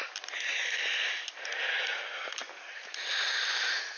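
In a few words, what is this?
breathing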